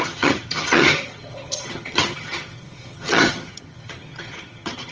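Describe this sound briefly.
Cardboard packaging being handled as an RC car is worked free of its box.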